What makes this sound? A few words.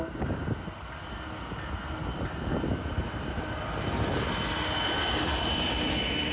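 freight train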